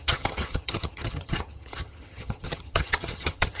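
A tarot deck being shuffled by hand: a quick run of crisp card slaps for the first second and a half, then slower, softer, scattered slaps.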